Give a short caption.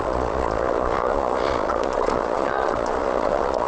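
Fast river water rushing and splashing past an inflatable raft, a steady churning rush with scattered light ticks.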